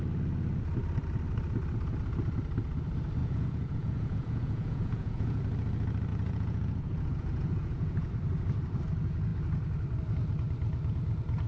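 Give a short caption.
Harley-Davidson Fatboy's air-cooled V-twin running at a steady cruise.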